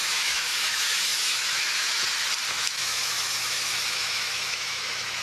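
Enoki mushrooms and shredded vegetables sizzling steadily in a hot oiled wok while a wooden spatula stirs them, with water poured into the pan over the second half. A low steady hum runs underneath and grows stronger about a third of the way in.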